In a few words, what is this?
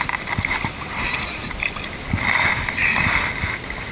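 water lapping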